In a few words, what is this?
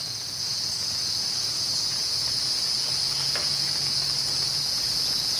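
rain and insects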